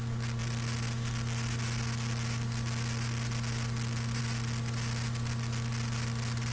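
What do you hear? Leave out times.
Steady electrical hum, a low drone with a few higher fixed tones, over faint hiss and crackle: the noise floor of a computer microphone recorded with its noise suppression switched off.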